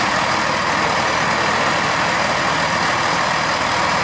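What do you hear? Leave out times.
A Chiltern Railways Class 165 diesel multiple unit standing at the platform.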